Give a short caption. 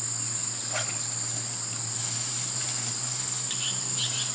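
Continuous high-pitched insect chorus of cicadas or crickets, holding one steady shrill note, with a few sharp knocks from handling equipment.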